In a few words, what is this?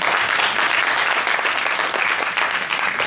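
applause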